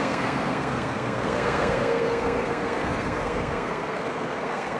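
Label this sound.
weir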